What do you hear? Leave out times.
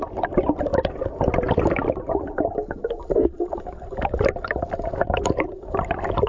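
Underwater water noise heard through a diving camera housing as a freediver swims up toward the surface.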